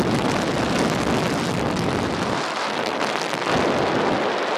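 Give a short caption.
Wind buffeting the microphone on a moving two-wheeler.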